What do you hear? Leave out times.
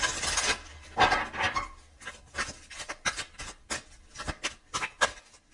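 A tarot deck being shuffled by hand: cards rasping and flicking against each other in quick, irregular bursts.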